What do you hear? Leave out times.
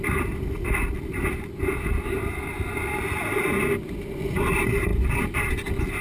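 Wind buffeting the microphone of a GoPro HD Hero hanging under a kite: a steady low rumble, with a higher hiss that comes and goes in irregular gusts.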